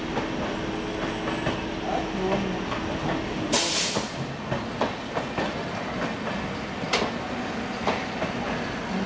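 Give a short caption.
A passenger train of LHB coaches rolls past slowly as it departs, its wheels clicking over rail joints over a steady rumble.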